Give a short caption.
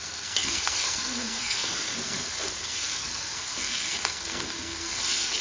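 Egg fried rice sizzling in a large black kadai as it is stirred and tossed with a steel spatula, the metal scraping and clicking against the pan.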